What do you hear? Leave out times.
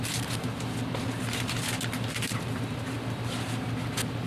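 Crinkling and rustling of breather fabric and plastic vacuum-bag film as they are spread and smoothed by hand over a carbon fiber layup, over a steady low electrical hum from a running motor.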